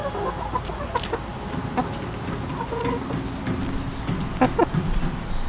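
Backyard hens clucking softly in short, scattered calls, with a few faint clicks; a little louder in the second half.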